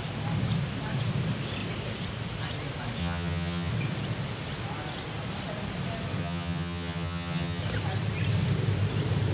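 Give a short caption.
Insects shrilling outdoors.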